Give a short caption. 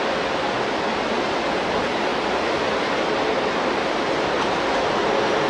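Mountain river rushing over boulders in a gorge, a steady roar of white water.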